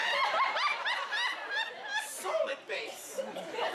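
Several people laughing, in short repeated bursts.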